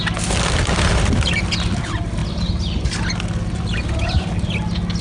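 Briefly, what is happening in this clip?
A flock of budgerigars chattering with many short, high chirps.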